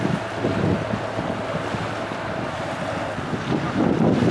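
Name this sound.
wind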